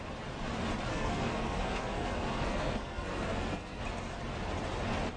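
Steady running noise of a moving vehicle: a continuous low rumble with an even hiss over it.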